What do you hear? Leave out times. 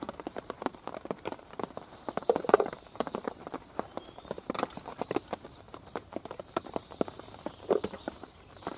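Split wooden sticks knocking and clattering against each other as they are picked through and sorted by hand: a scatter of irregular knocks.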